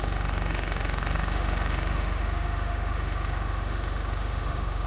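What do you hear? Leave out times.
Swaraj 744 FE tractor's three-cylinder diesel engine running under load, pulling a nine-tyne cultivator through soil.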